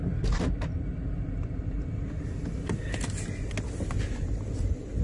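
Steady low rumble of a Mercedes-Benz car idling with its air conditioning on low, heard from inside the cabin. A sharp knock sounds about half a second in, and a lighter click a couple of seconds later.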